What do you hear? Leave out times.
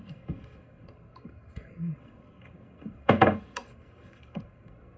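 Carving knife cutting small slivers from very hard wood: a scatter of small clicks and short crunching cuts.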